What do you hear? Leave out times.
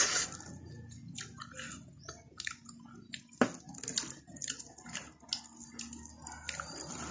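Close-up mouth sounds of eating a frozen orange ice candy: wet sucking, lip smacks and chewing, heard as many short sharp clicks.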